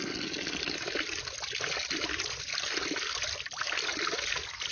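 Spring water running steadily from a small bamboo spout.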